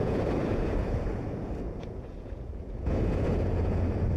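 Ocean surf: a wave breaking and washing up the beach, swelling and then fading over about three seconds. About three seconds in the sound cuts abruptly to louder surf with a steady low wind rumble on the microphone.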